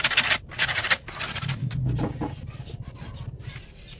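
Handsaw cutting dry driftwood by hand: raspy back-and-forth strokes, about one a second, with the last stroke ending about a second in. After that, fainter, lower sounds.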